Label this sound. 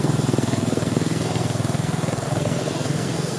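vehicle engine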